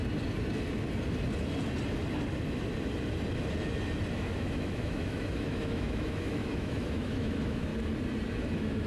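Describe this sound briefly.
Norfolk Southern double-stack intermodal train's container cars rolling past at close range: a steady, loud rumble of steel wheels on rail that holds even throughout.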